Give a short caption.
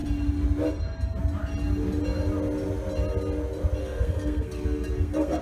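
Steam locomotive whistle sounding a chord in several blasts.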